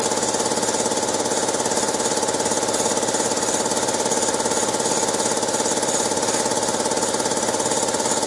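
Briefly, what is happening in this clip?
Steady machine hum of several even tones from a running fiber laser cutting machine.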